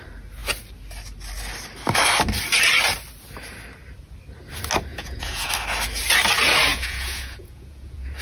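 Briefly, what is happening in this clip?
Thick watercolour pages of an A5 Moleskine sketchbook being turned and pressed flat by hand.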